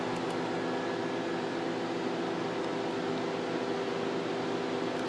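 Steady whir and hum of the cooling fans in a rack of running vintage HP test instruments, a spectrum analyzer and a sweeper, with several steady tones in the hum.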